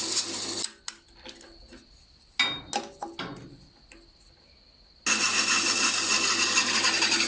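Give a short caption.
Wood lathe motor humming steadily while a hand-held turning chisel cuts a spinning bamboo tube, a rough shaving and scraping noise.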